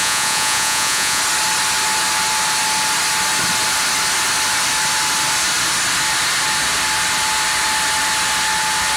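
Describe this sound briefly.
Vertical log band saw running with a steady hiss and a constant high whine as it saws a Japanese kalapanax (sen) log.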